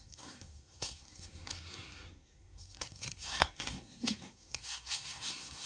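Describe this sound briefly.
Pokémon trading cards and their booster-pack wrapper being handled.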